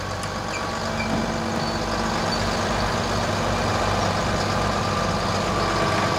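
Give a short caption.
Volvo articulated dump truck's diesel engine running steadily under load as the truck climbs the ramps onto a lowbed trailer.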